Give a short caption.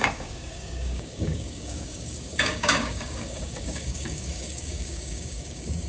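Menemen of tomatoes, peppers and eggs sizzling steadily in a small aluminium pan over a gas burner.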